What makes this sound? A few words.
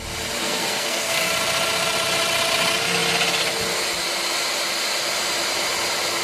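domino joiner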